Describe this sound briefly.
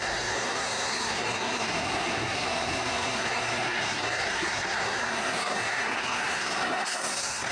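A test car runs down a crash-test lane into a roller safety guardrail, its running noise building.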